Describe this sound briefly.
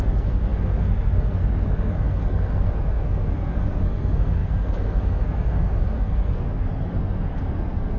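Scania R520 truck on the move: its diesel engine drones steadily under a constant rumble of tyre and road noise, with no sudden changes.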